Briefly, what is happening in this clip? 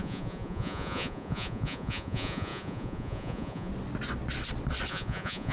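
Felt-tip marker drawing and writing on paper.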